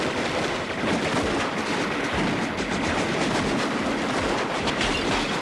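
Continuous rapid gunfire, many shots crowding together with no pause.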